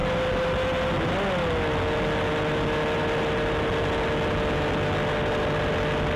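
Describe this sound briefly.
A vehicle engine running at a steady, high-pitched speed over constant noise.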